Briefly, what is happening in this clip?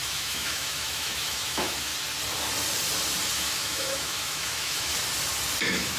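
Food sizzling in a frying pan, a steady hiss.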